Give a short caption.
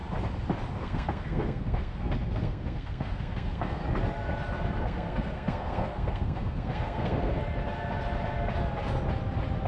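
Steady rumble and clickety-clack of a passenger car rolling along the track.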